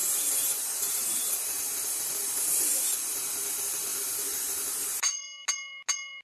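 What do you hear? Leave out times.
Belt grinder grinding a small steel piece.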